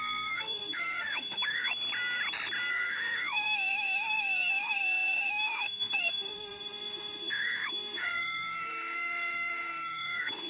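Electrical interference from a MOSFET pulse circuit driven by an NE555 timer, heard through an AM transistor radio: warbling whistles that keep shifting in pitch, breaking off and restarting, over a steady high tone. The noise changes as the 555 timer flips between operating modes and as the charge-dump capacitor charges and discharges through a neon bulb.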